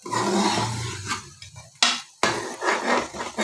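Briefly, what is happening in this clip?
Metal spoon scraping and knocking against the side and bottom of a metal pot in irregular strokes, as mashed turnips and meat are stirred and fried to cook off their water.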